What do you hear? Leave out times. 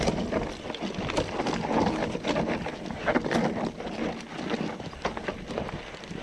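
Mountain bike riding fast down a dirt trail, heard from a handlebar-mounted camera: wind buffeting the microphone, tyres rolling over dirt, and the bike rattling and clacking over bumps.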